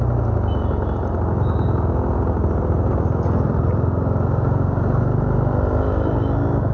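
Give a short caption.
Bajaj Dominar's single-cylinder engine running on the move, its pitch rising and falling several times as it accelerates and eases off, over a steady rush of wind and road noise.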